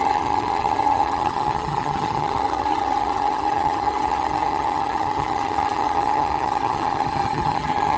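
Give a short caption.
Solar-powered electric motor driving a tubewell water pump through a belt and pulley, running with a steady whirring hum.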